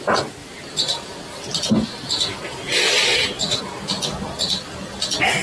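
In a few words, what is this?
clicking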